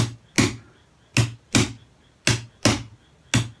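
A drumstick striking a homemade cardboard-box practice drum covered in white paper, playing a shuffle beat: eight sharp strokes in swung pairs, about one pair a second.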